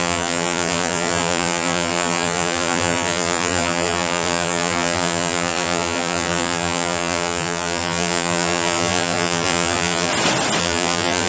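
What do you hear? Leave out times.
Double Z bucket elevator with plastic buckets running.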